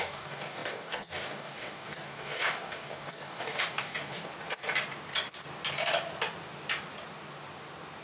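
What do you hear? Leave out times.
Small screws and a hex key clicking and ticking against the telescope mount head as a tripod adapter is screwed on. The sharp clicks come at irregular moments.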